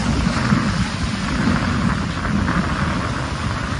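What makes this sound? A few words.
wind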